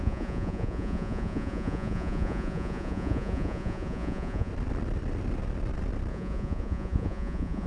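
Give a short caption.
Moto Guzzi V85 TT's air-cooled transverse V-twin pulling under acceleration through the gears while riding, mixed with steady wind rush over the microphone.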